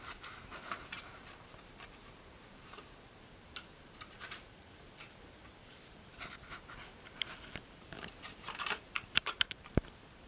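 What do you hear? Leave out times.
Welsh springer spaniel puppies pawing and nosing at a fleece blanket and cardboard toilet-roll tubes on a hard floor: scattered scratches, rustles and sharp clicks.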